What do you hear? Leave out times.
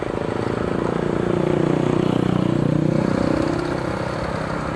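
Motorcycle engine running under way.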